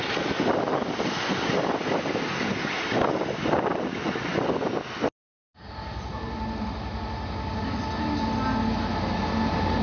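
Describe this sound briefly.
A diesel locomotive running through the station.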